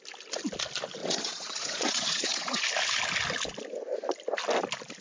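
Hands sloshing and splashing in shallow muddy water, with many quick, irregular wet slaps and squelches as they dig and grope through the mud for catfish.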